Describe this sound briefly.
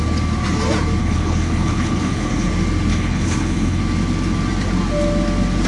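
Steady low rumble and hum inside a Boeing 777-300ER airliner cabin on the ground, heard from a window seat over the wing.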